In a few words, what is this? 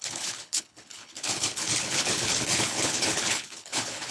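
plastic wrap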